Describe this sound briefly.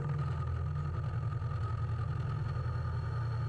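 Vertical milling machine running with a spiral end mill rough-cutting cast aluminium: a steady low hum with constant whining tones above it.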